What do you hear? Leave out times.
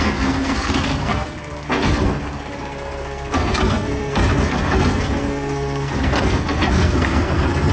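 Peterbilt 520 diesel garbage truck with a McNeilus ZR automated side-loader body at work: the engine running under many clanks and bangs, with air brake hisses.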